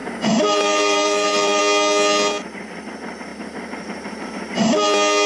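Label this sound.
train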